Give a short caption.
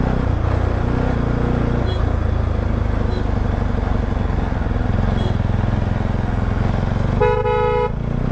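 Motorcycle engine running while riding.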